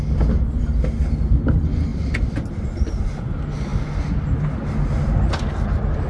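Footsteps on concrete steps, a few separate sharp taps, over a steady low rumble.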